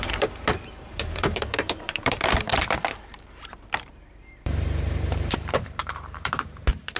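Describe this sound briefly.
Car tyre rolling over and crushing brittle plastic objects: bursts of crackles, snaps and scraping crunches over the low rumble of the car. The sound cuts abruptly several times from one crushing scene to the next.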